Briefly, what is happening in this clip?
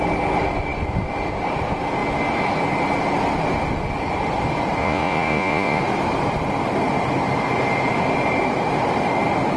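Jet aircraft engines running loud.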